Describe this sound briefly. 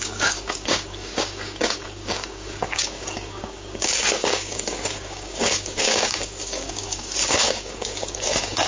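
Frozen buckwheat ice chips coated in matcha powder being bitten and chewed close to the microphone.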